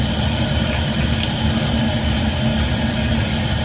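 Water running steadily from a bathroom tap into the sink.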